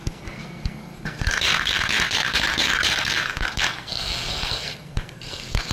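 Aerosol spray-paint can spraying through a stencil: one long hissing burst of about two and a half seconds, starting a little over half a second in, then a shorter, fainter spray. A few sharp knocks follow near the end.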